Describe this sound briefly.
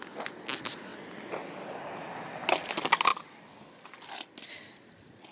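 Skateboard wheels rolling over rough asphalt.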